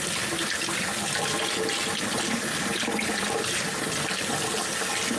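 Kitchen sink tap running steadily, the water stream splashing over hands being rinsed under it.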